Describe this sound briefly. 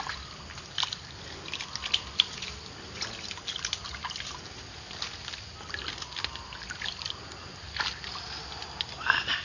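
Water splashing and sloshing in a shallow stream as a man wades through it, with scattered clicks and rustles.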